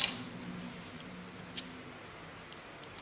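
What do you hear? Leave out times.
Metal scissors handled over a stone floor while cutting double-sided tape.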